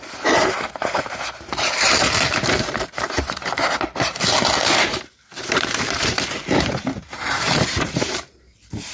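Sanke Rescue multitool's knife blade cutting a sheet of paper held in the hand, the paper rustling and tearing in two long stretches with a short break between them. The blade drags and tears the paper slightly rather than slicing it clean, which the owner puts down to a rounded, badly formed grind.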